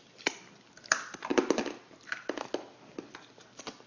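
Close, irregular mouth clicks and crackles of someone sucking and biting on a hard-candy bacon lollipop, with handling rustles as the camera is moved near the end.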